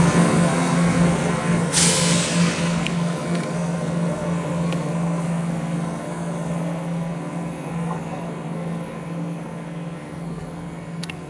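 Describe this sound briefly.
Class 170 Turbostar diesel multiple unit running away from the platform, its engines giving a steady low drone, with three short hisses.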